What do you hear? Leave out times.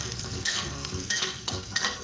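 Garlic, chili and sliced shiitake mushrooms sizzling in hot oil in a wok.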